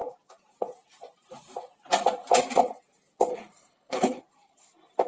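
Chalk writing on a chalkboard: a run of short taps and scratches as each symbol is stroked out, bunched more densely around the middle.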